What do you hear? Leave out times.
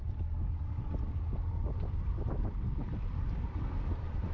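Engine of a Moonday 480 motorboat running steadily under way, with wind buffeting the microphone and the hull knocking now and then on the chop.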